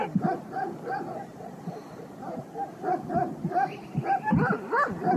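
Dogs barking in a quick, steady run, about three barks a second, a little louder near the end. It is territorial barking between a young guardian dog and the shepherd dogs of a passing flock.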